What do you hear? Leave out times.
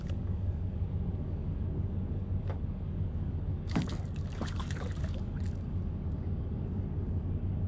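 Water splashing and dripping in four short bouts as a hooked striped bass is handled at the surface beside a kayak, over a steady low hum.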